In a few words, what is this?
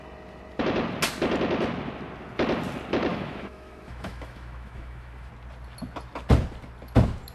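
gunfire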